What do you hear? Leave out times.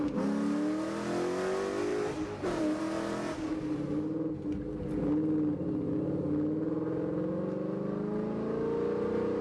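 A 2013 Ford Mustang GT's 5.0 V8 heard from inside the cabin through BBK long-tube headers, an off-road X-pipe, a resonator delete and Borla S-Type mufflers. The engine revs up and eases off again and again as the car drives, with several sharp cracks along the way.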